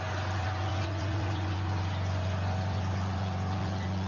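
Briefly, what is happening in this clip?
Industrial tube ice machine running.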